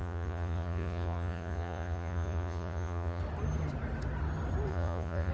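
Steady low rumble of street traffic, with faint soft voices under it.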